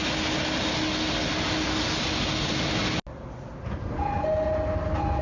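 Jet airliner engines running with a steady roar that cuts off abruptly about three seconds in. Then a train's door chime starts: a two-note high-low ding-dong, repeating.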